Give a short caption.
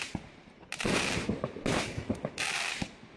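A 16-shot 200-gram consumer fireworks cake (Fisherman FP6664 Night Boom) firing its shots and bursts.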